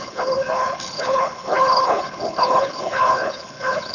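Beagle baying in a rapid run of yelping cries, about two or three a second: a hound giving voice while chasing something it has found in the cattails.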